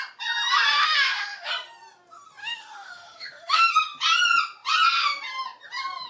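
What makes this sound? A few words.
dog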